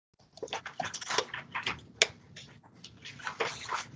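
Irregular rustling and scattered clicks of hands handling something close to the microphone.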